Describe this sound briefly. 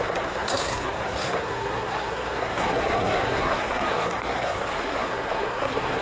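Shallow river flowing steadily over stones.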